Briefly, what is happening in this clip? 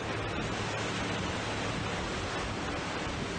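Steady rushing noise of ocean surf on the beach, with a faint low hum underneath.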